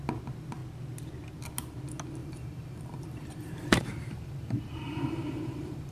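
Scattered light clicks and taps of small metal lock parts being handled, with one sharper click about four seconds in.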